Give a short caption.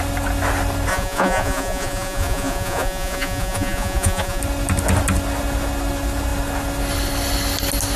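Clicks from operating a computer.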